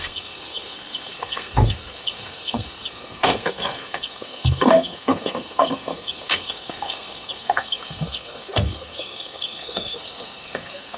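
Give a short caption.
Steady high insect chirring in the forest, with scattered sharp knocks and taps.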